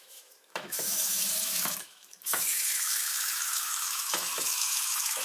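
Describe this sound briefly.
Scattered knocks, clicks and short splashes from work on a bathroom sink's supply shutoff valve.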